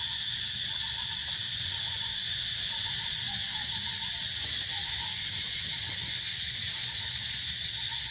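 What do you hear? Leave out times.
Steady, high-pitched insect chorus, unbroken and even in level.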